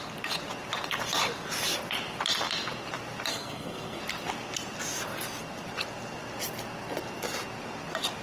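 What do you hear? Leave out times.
A spoon clicking and scraping against a bowl while scooping fried rice.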